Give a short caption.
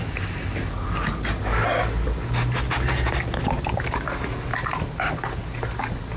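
An old bulldog chewing and crunching through a large slab of Toblerone chocolate: irregular crunches and chomps.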